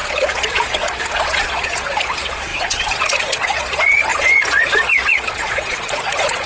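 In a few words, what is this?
white-rumped shama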